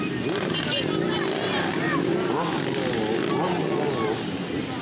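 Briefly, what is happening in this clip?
A procession of motorcycles riding slowly past, a touring trike, sport bikes and cruisers, their engines running loud with pitch rising and falling as riders rev, under a constant mix of people's voices.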